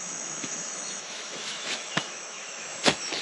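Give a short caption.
Hand hoe chopping into soil as a field is dug by hand.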